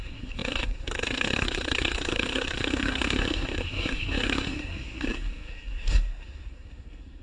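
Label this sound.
ATV engine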